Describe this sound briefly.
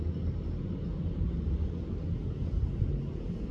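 Steady road traffic, mainly motorcycles and cars passing.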